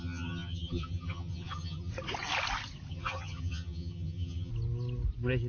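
Shallow paddy water splashing and trickling as hands reach and grope in it, with one louder splash about two and a half seconds in. Short pitched calls come briefly near the start and again near the end.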